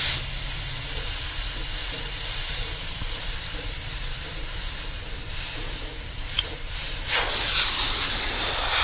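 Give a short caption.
Airbrush spraying paint, a high hiss that swells and dips in short pulses as the trigger is worked.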